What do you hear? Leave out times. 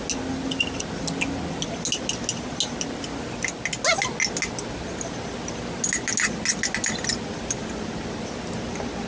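A spoon clicking and scraping against a small baby-food container, in short scattered clusters of clicks.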